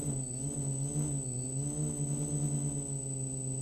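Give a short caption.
Quadcopter's electric motors and propellers buzzing, heard from the camera on the airframe, the pitch wavering up and down as the throttle changes, with a thin steady high whine over it. Four short gusts of wind rumble on the microphone.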